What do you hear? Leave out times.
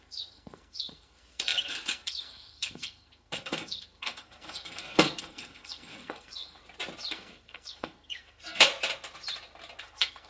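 Steel sections of a ProQ bullet smoker being fitted together: irregular clanks, knocks and scrapes of metal on metal as the stack section and lid go on, with a few sharper knocks.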